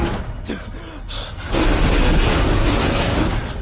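Loud rumbling, rattling mechanical noise of a metal cage lift rising up a shaft, with a man gasping for breath. The noise drops back about half a second in, then comes back loud suddenly about one and a half seconds in.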